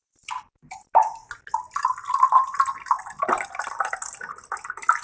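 Water running from a plastic tap and splashing over a hand, starting about a second in after a few short knocks.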